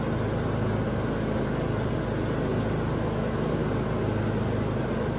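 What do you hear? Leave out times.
John Deere X320 lawn tractor's engine running steadily while the tractor drives along, a constant hum.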